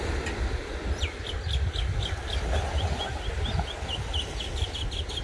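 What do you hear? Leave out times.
Wind buffeting the microphone in gusts over the wash of gentle surf on a rocky shoreline.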